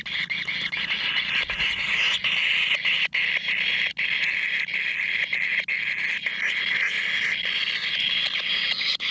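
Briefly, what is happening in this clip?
Kingfisher nestlings calling continuously in their burrow nest: a loud, high-pitched buzzing chorus of begging calls.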